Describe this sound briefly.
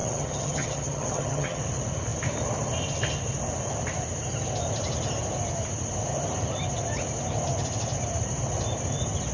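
Steady high-pitched drone of insects, with a low rumble beneath and scattered short bird calls over it.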